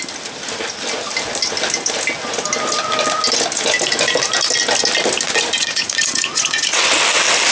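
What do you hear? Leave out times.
Thick batter squelching as a hand mixes it in a steel bowl.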